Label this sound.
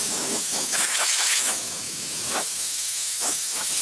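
air blow gun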